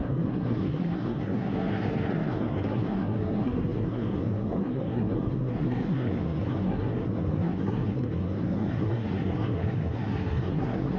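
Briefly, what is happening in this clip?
Airbus A330 MRTT's twin Rolls-Royce Trent 700 turbofans running at taxi power as the aircraft rolls past: a steady, continuous low rumble of jet noise.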